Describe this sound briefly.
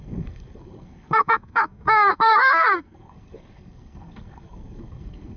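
Oldsquaw (long-tailed duck) call blown to imitate a long-tailed duck.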